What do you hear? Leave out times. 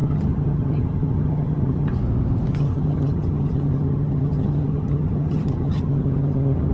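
Steady cabin noise of an Airbus A330-200 in cruise flight: the even rumble of the engines and rushing air.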